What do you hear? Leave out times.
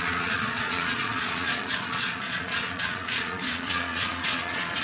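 Many large cowbells on a passing herd of cows clanging and ringing continuously in a dense, jangling wash of overlapping strokes, growing busier as the cows walk past close by.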